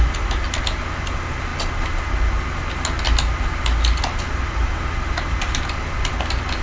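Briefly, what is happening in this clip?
Typing on a computer keyboard: short, irregularly spaced key clicks over a low steady hum.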